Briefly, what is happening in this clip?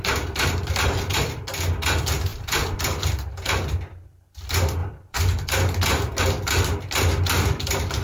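Cat clawing a cardboard scratching board mounted upright on a wire mesh panel.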